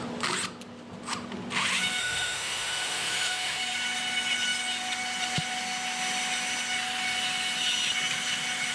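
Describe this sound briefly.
Straight die grinder with a small abrasive wheel grinding out the bore of a cast-iron truck gearbox part, preparing it for a new bushing. It gives two short bursts.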